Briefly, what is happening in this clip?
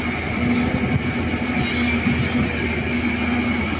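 Hyundai Robex 215 crawler excavator working under load: its diesel engine and hydraulics give a steady low hum, with a higher whine that drifts up and down as it digs mud and swings a bucketful over to a dump truck.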